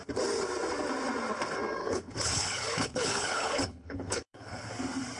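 Cordless driver running in several short runs with a wavering pitch and brief stops between them, driving screws that fasten a metal drawer slide to a plywood drawer.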